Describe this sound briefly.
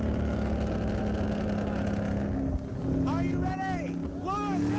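2022 BMW M3 Competition's twin-turbo straight-six at full throttle, heard from inside the cabin. It pulls hard through the gears, the pitch climbing and falling back at each upshift.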